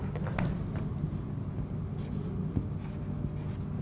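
Felt-tip marker drawing on a whiteboard: faint short strokes in the second half, after two sharp clicks about half a second apart at the start.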